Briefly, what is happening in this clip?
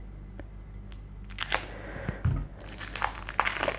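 A sharp thump, a few light knocks.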